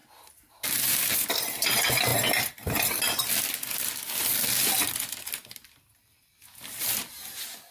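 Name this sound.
metal parts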